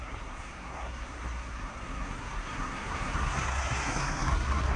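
Street traffic: the engine rumble and tyre noise of motor vehicles on the road, swelling as a vehicle passes about three and a half seconds in.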